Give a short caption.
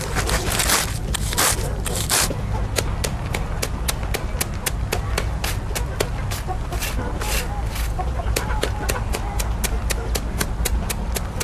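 Repeated sharp knocks or taps.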